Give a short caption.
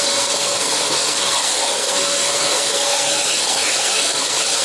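Makita DSL801Z cordless long-reach drywall sander running steadily against a plastered wall, a constant motor whine under the hiss of the sanding pad and its dust-extraction suction.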